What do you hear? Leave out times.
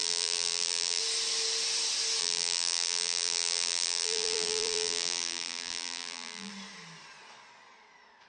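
Handheld electric fogger's motor running with a steady whine and a strong hiss as it sprays insecticide against bed bugs.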